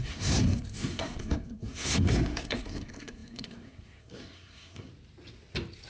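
Handling noise as a thin plywood enclosure side panel and its metal retaining pins are taken off: knocks, rustle and light metallic clinks, loudest about half a second in and again about two seconds in, then quieter fumbling with a sharp click near the end.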